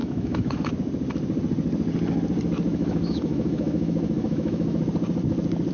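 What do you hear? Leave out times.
A small engine running steadily.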